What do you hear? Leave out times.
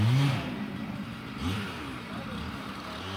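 Chainsaw revving up and dropping back again and again as it cuts into the base of a dead oak, heard from a distance.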